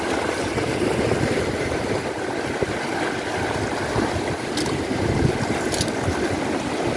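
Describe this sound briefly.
Sea water washing against the jetty's rocks, a steady rushing with a few faint clicks.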